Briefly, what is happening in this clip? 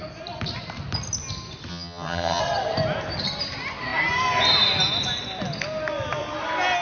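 Voices shouting and calling over basketball play in a gym, with a basketball bouncing on the hardwood floor.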